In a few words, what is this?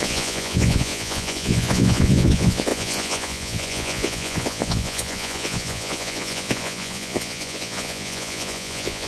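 rain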